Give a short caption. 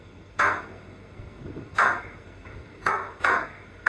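A slow clap by a small group of men.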